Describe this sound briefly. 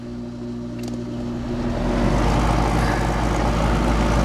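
Air-conditioning condensing unit running during a refrigerant pump-down, compressor and condenser fan giving a steady mechanical hum.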